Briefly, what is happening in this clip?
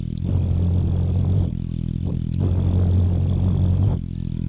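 Hummingbird wing hum.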